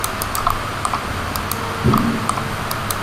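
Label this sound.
computer mouse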